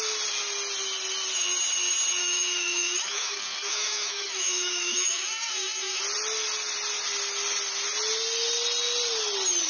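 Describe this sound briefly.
Dremel rotary tool with an abrasive sanding attachment, running flat out while grinding paint off a steel dirt-bike frame: a steady high whine that wavers in pitch.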